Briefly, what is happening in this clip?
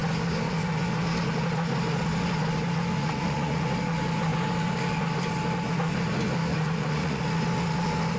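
Brass-melting crucible furnace running under forced air: a steady roar with a constant machine hum beneath it. A few faint sharp clicks sound now and then.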